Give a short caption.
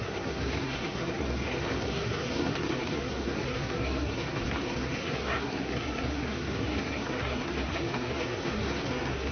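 Whole fish frying in a pan of hot oil, the oil bubbling and sizzling steadily. A steady low hum runs underneath.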